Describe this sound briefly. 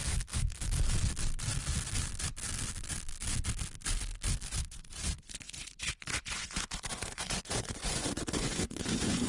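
Velcro hook and loop strips crunching and rasping against each other right on the microphone: a loud, continuous crackling scratch broken by many short gaps.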